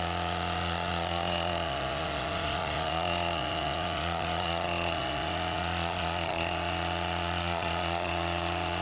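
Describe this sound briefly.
STIHL 070 two-stroke chainsaw running at full throttle, ripping lengthwise through a coconut trunk to cut boards.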